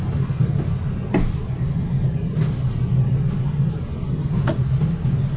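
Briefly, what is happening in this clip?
A steady low machine hum runs throughout, with four short sharp clicks of the knife blade against the plastic cutting board while a fish fillet is being skinned.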